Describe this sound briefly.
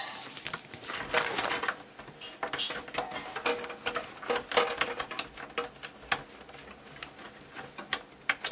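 Flat IDE ribbon cables being handled inside a PC case: rustling of the cables, with many short plastic clicks and knocks as a connector is worked onto its socket.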